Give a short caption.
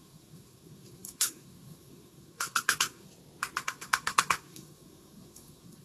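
Metal keyboard stabilizer wire ticking and rattling against a phone's glass screen as its ends are pressed and rocked, in short clusters of rapid faint clicks. The rattle is the sign that the wire is not yet flat: its right side is still lifted.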